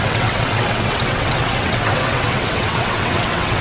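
Steady splashing and trickling of water running from the circulation pipes into live seafood tanks.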